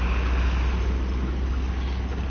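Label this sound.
bus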